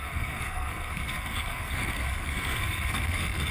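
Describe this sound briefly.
Wind rushing over the microphone and a land sailer's wheels rumbling across the hard dry lake bed as it sails along.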